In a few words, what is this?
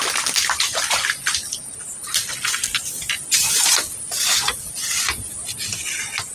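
water splashing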